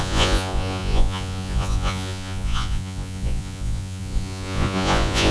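Hands handling and turning over a cardboard box: scattered light taps, scrapes and rustles of fingers and palms on the box, busiest about four and a half seconds in.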